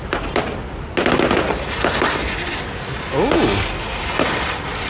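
Aerial fireworks bursting: sharp bangs at irregular intervals, with a rapid cluster of cracks about a second in.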